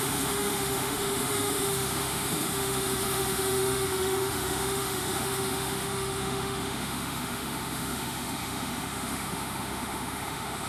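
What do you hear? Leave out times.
Deutz D5006 tractor's air-cooled three-cylinder diesel engine running while pulling a round straw baler.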